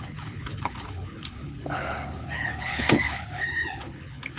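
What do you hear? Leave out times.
Scattered small clicks and taps of a screwdriver and fingers working the screws and plastic housing around a JBL portable speaker's driver.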